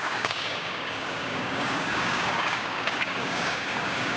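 Ice hockey play on the rink: skate blades scraping and carving across the ice, with a few short, sharp clacks of sticks and puck.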